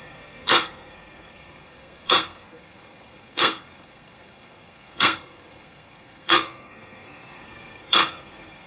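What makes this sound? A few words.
metronome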